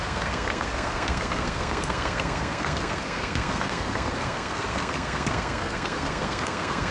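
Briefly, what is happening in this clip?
Steady rain falling on forest leaves and undergrowth.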